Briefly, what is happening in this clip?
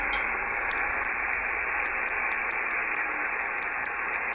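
Icom IC-M700 HF SSB receiver hissing with band noise through its speaker while being tuned across the 40-metre band, the hiss sharply limited to the narrow sideband passband.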